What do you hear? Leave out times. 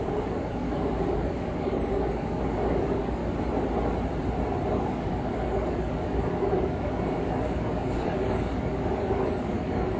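Seoul Metro Line 2 subway train running on an elevated track, heard from inside the car.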